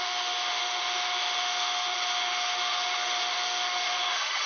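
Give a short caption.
Metal lathe cutting a naval brass gear blank. The spinning chuck and the tool shaving brass make a steady hiss with several steady ringing tones.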